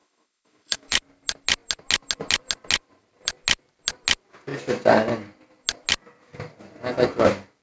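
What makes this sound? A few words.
computer mouse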